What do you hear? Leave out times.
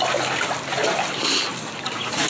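Water in a plastic kiddie wading pool splashing and sloshing as a pit bull wades through it, in short, irregular splashes.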